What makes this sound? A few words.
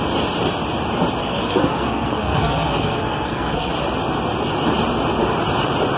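cricket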